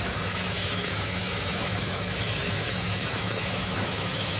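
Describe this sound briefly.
Chopped onions frying in hot mustard oil in an aluminium pressure cooker as they are stirred.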